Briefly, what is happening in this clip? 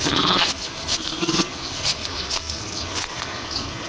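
Hand blade shears snipping through a sheep's fleece, a quick run of crisp clicks.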